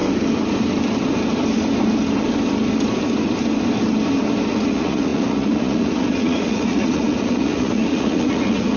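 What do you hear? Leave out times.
SYZG wheel loader and a mobile concrete mixer-pump running together, a steady dense mechanical din.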